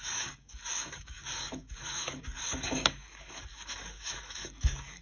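Paper towel rubbing over a laser-etched MDF brick panel in short, irregular scrubbing strokes, wiping excess filler off the surface. A couple of light knocks come about three seconds in and near the end.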